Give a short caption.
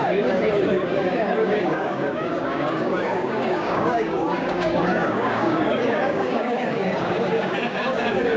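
Crowd chatter: many people talking at once in a packed room, a steady babble of overlapping conversations with no single voice standing out.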